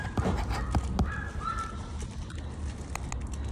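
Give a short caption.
A plush crinkle toy rustling and crackling as a wolfdog puppy noses and mouths it.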